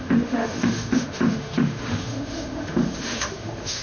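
Chalk writing on a chalkboard: an irregular series of short knocks as each digit and stroke is tapped onto the board, with light scraping between them.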